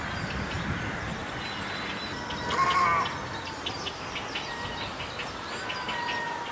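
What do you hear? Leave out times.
White-browed crake calling.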